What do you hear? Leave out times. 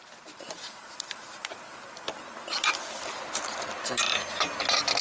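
Metal clinks and knocks of hand tools on a rotary tiller's cast gearbox casing as a stuck cover is worked at.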